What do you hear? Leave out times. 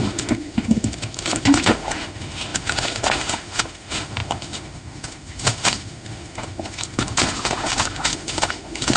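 Hands digging and scooping in shallow mud and water: irregular squelches, slaps and sloshes, some coming in short flurries.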